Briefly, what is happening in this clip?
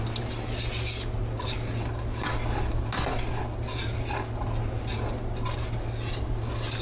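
Wire whisk stirring through milky chowder in a metal pot, its wires scraping and clinking against the pot's sides and bottom.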